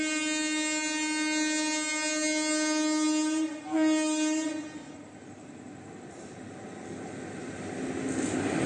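Indian Railways express locomotive horn sounding one long blast of nearly four seconds, then a short second blast. The rumble of the approaching train then grows steadily louder.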